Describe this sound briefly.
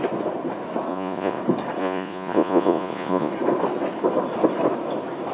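Many distant fireworks going off at once, blending into a continuous rumble of overlapping bangs.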